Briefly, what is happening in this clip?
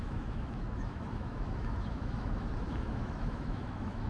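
Outdoor city street noise: a steady low rumble, as of traffic and wind, with no single distinct event.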